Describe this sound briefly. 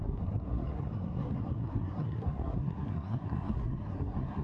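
Wind rushing over a bike-mounted action camera's microphone during a fast road-bike descent at about 50 km/h: a loud, steady low rumble.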